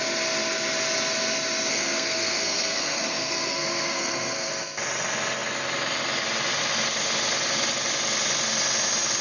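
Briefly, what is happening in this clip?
Haas TM-1 CNC mill machining Delrin plastic with an end mill: a steady spindle whine with several fixed tones over a hiss of cutting.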